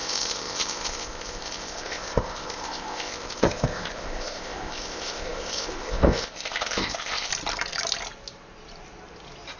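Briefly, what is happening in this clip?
Kitchen tap water running into a stainless-steel sink while hands rinse raw beef rib strips in a tray, with splashing and scattered knocks of meat against the tray.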